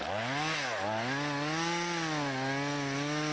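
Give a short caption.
Stihl MS 170 two-stroke chainsaw cutting wood.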